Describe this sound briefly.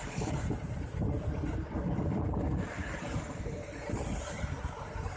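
Wind buffeting the microphone over the steady engine and road noise of a moving motorcycle, the rumble swelling and easing in gusts, with other traffic around.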